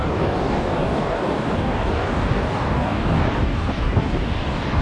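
A fast river rushing over whitewater rapids, a steady, unbroken water noise with a strong low rumble.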